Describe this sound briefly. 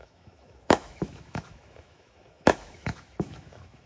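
Aerial fireworks bursting overhead: an irregular run of dozens of sharp bangs and pops, sometimes two or three in quick succession.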